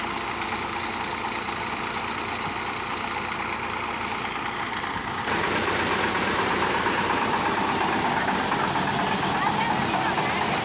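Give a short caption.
Mustard thresher running steadily off the PTO of a Massey Ferguson 241 DI tractor, its three-cylinder diesel held at about 1200 rpm to give 540 PTO speed, threshing well.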